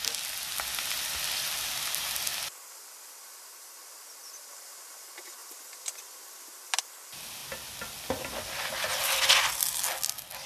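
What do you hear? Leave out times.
Thin flour-and-cornflour batter crepe frying in oil in a nonstick pan, sizzling steadily.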